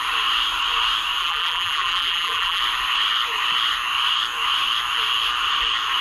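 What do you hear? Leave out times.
Florida swamp frog chorus: a dense, steady din of many calling frogs.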